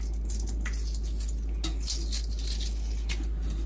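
Shell of a hard-boiled egg crackling in small, irregular clicks as it is peeled off by hand, over a steady low hum.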